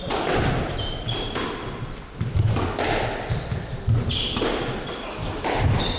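Squash rally: the rubber ball cracking off rackets and the court walls about once a second, each hit ringing in the hard-walled court, with short high squeaks of shoes on the wooden floor between the hits.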